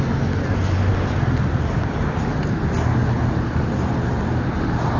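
City street traffic: a steady wash of road noise with the low hum of car engines.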